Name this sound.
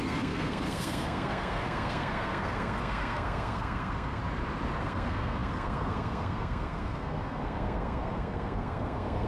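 road traffic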